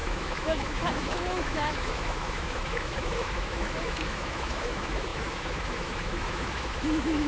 Bondgate Without, Alnwick, UK - overflow and uprising ...
overflow and uprising ... alnwick gardens ... open lavaliers clipped to sandwich box ... placed above one of four outflows of a large man made pond ... also water welling up from the middle of the pool ... only one chance to record so includes the visits of numerous folk ...